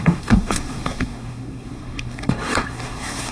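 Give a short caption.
A 2020 Topps Inception box and its foil-wrapped pack being opened by hand: foil and plastic crinkling and tearing, with scattered taps and scrapes of cardboard.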